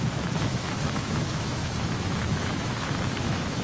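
Steady rain falling, faint and even throughout.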